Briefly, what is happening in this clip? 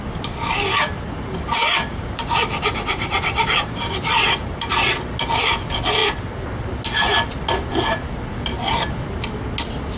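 Hand file stroked across the case-hardened face of a mild steel anvil slab in a series of rasping strokes.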